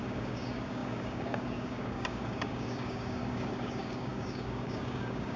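Steady low drone of a vessel's engines, a hum of several steady low tones. Small high chirps, like birds, come and go over it.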